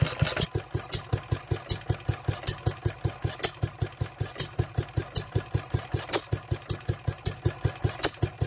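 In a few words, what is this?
stationary engine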